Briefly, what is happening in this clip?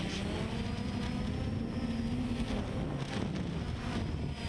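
DJI Phantom quadcopter's motors and propellers droning up close, over a rush of air. The pitch shifts down and up several times as the motor speeds change in flight.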